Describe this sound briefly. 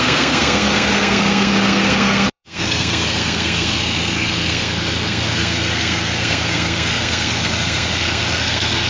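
Tractor engine running steadily, driving a wheat thresher through its PTO shaft.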